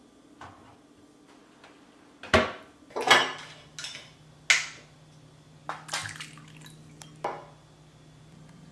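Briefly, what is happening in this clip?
Knocks and clinks of a glass vodka bottle and a plastic shot cup handled on a kitchen counter.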